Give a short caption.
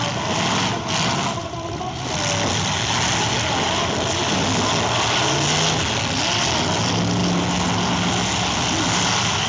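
Several demolition derby pickup trucks' engines revving at once, their pitch rising and falling, over a loud, dense roar of engine noise.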